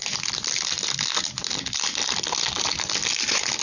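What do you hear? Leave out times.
Foil wrapper of a trading-card pack crinkling and crackling continuously as it is handled and torn open.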